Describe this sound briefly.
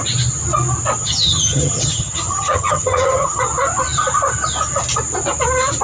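A flock of ayam kampung (native Indonesian chickens), hens and roosters, clucking and calling.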